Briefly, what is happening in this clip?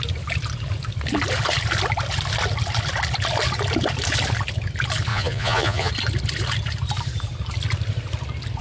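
Hands splashing and sloshing in shallow muddy water while groping through the mud for fish, in irregular bouts with short pauses between, over a steady low hum.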